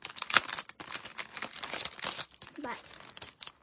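A clear plastic packaging sleeve crinkling and rustling as it is handled and pulled open, in quick irregular crackles.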